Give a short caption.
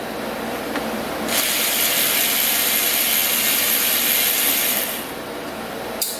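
Ratcheting screwdriver backing out the small screws of an air rifle's grip cover plate.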